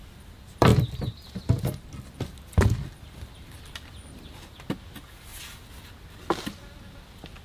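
Wooden poles knocking as a stick shelter frame is worked on: three heavy thumps about a second apart, then lighter scattered knocks and clicks.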